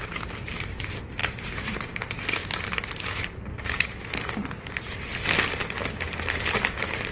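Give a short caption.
Sheet of bouquet wrapping material crinkling and rustling irregularly as it is folded and handled around a bouquet.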